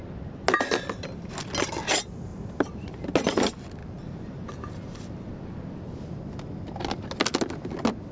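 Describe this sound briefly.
Irregular clattering and clinking as a plastic storage tub of camp kitchen gear is opened and rummaged through: a plastic lid and tray knocking, and bottles and metal utensils chinking against each other. Under it is a steady low background noise.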